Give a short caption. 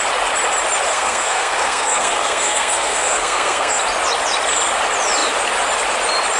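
Steady, even rushing noise like running water, with faint high chirps scattered through it.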